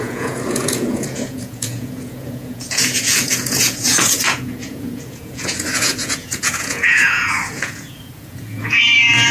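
A cat meows once near the end, a single call of about a second. Before it come soft rustling and scraping of corrugated cardboard strips being handled in a box, with one sharp tap about halfway through.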